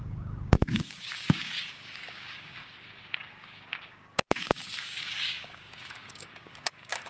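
Loud 7.62×51mm rifle shots on a fullbore range, one about half a second in and a heavier one about four seconds in, each trailing off in an echo. Near the end come sharp metallic clicks as the K98k Mauser bolt is worked to reload.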